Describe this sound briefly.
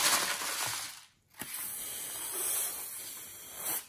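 Wet, sticky slime crackling and squelching as slime is squeezed out of a balloon into a bowl of glossy slime.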